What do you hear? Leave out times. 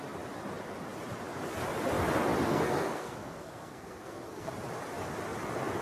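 Wind and small waves washing at the edge of a shallow saline lake.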